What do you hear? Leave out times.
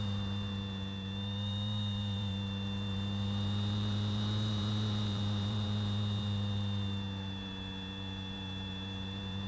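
Bixler 2 model plane's brushless electric motor and pusher propeller running in flight, heard from a camera on the plane. A steady buzzing whine with a rush of air, its pitch shifting slightly.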